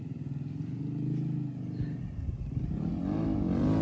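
Honda Grom's 125 cc single-cylinder engine with an aftermarket exhaust, revving as the bike is ridden. The pitch climbs, drops briefly about two seconds in, then rises again and grows louder as the bike comes closer.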